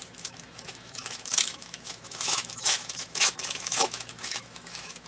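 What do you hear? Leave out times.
Foil wrapper of a Panini Prizm football card pack being torn open and crinkled by hand.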